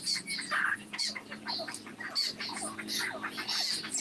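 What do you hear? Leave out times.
Birds chirping and squawking.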